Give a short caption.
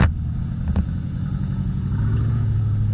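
Jeep Grand Cherokee SUV driving up close and climbing a rock slab, its engine pulling steadily under load.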